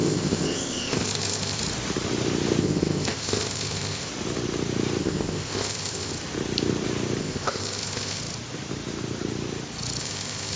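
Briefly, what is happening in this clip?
Domestic cat purring softly and steadily.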